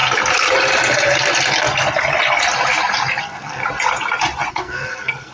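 Cooled brine poured in a stream into a cut-off plastic bottle, splashing as it fills; the stream thins and dies away about three and a half seconds in, leaving a few faint drips.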